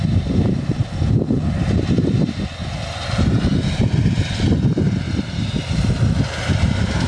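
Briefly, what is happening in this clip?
New Holland combine harvester running, a steady machine drone with a faint whine, under wind gusting on the microphone.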